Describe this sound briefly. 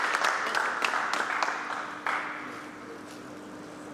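A small group of people applauding.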